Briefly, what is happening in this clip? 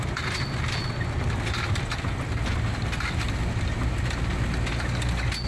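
Steady low running drone and road rumble of a moving vehicle, under an even rushing noise with scattered short clicks and knocks.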